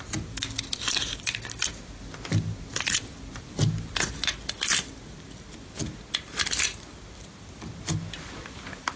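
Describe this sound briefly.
Irregular crackles and clicks of thin plastic slime containers being flexed and emptied, with the sticky tearing of slime as it peels away into a glass bowl.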